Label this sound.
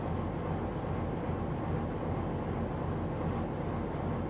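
ship engine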